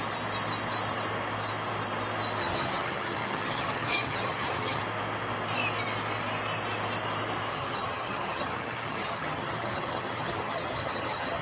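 Electric nail drill spinning at high speed, its bit grinding gel off a long fingernail in short passes: a high-pitched, fluttering whine that breaks off and starts again several times, its pitch dipping and rising for a few seconds around the middle.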